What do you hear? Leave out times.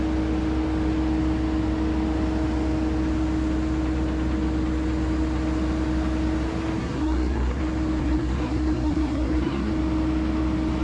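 Heavy equipment's diesel engine running steadily, with a constant whine over a low rumble.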